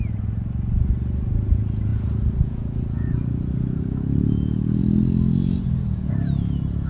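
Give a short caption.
Outdoor pasture ambience: a low steady rumble with faint bird chirps and a few light clicks.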